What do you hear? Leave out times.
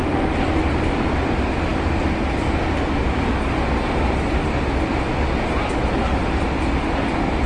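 Passenger train running, heard from inside the carriage: a steady, deep rumble of wheels on the track with an even running noise over it.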